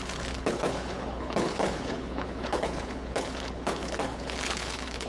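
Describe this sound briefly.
Aerial fireworks going off: a crackling hiss.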